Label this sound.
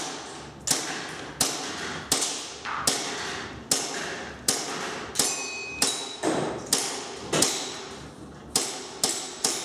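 airsoft pistol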